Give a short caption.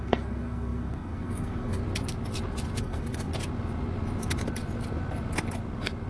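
A knife cutting red potatoes on a plastic plate: a string of sharp clicks and taps as the blade goes through and strikes the plate, over a steady machine hum.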